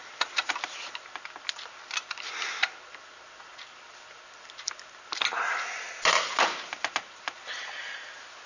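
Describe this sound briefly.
Small metallic clicks and scrapes of a long screwdriver turning a new float needle seat into a Rochester Model B carburetor's air horn.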